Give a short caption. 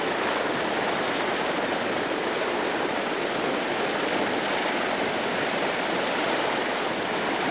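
Wright R-3350 18-cylinder radial engines of a Lockheed Super Constellation running steadily after start-up, a continuous engine and propeller roar.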